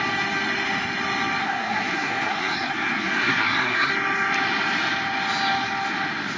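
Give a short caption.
An electric-hauled express of LHB coaches passing close at about 130 km/h, with a loud, steady rush of wheels on rail.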